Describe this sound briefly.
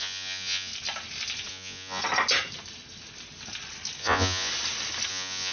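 Food sizzling in a frying pan, with a metal spatula and spoon scraping and knocking against the pan many times.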